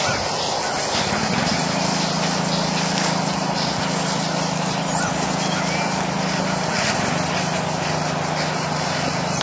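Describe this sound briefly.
Hunter pony cantering on grass: soft hoofbeats over steady outdoor noise.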